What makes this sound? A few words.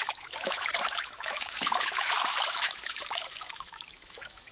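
water splashing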